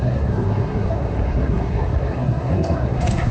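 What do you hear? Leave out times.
Steady engine drone and road noise inside a truck cab cruising on a highway.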